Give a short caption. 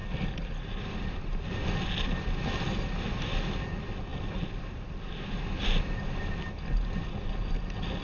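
Wind rushing over the camera microphone on a fast mountain bike descent, with the tyres rolling over loose dirt and frequent clicks and knocks of the bike rattling over bumps.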